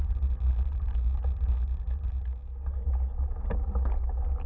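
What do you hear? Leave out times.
Heavy wind buffeting on the microphone of a camera riding along on a bike over a woodland trail.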